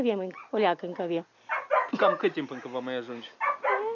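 A woman speaking: an elderly villager's voice, no other clear sound.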